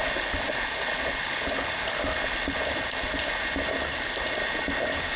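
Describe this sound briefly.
Underwater ambience: a constant fine crackle of small clicks over a thin, steady high tone.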